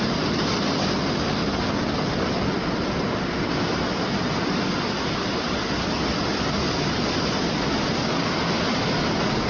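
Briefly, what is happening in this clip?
Steady rushing of surf breaking on a sandy beach, with a rumble of wind on the microphone.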